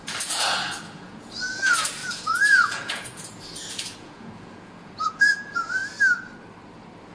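Citron cockatoo whistling: short clear notes that rise and fall, in two brief phrases about three seconds apart. Harsh noisy bursts come between them, the loudest about half a second in.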